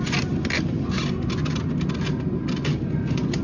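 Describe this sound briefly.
Egg cartons being handled and opened at a refrigerated store case: a run of light clicks and scrapes over a steady low hum.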